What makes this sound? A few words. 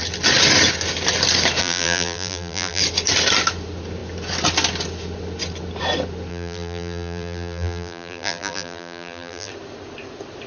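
chip bag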